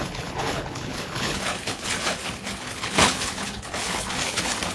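Plastic courier packaging crinkling and rustling in irregular bursts as a parcel is opened by hand, with a sharper crackle about three seconds in.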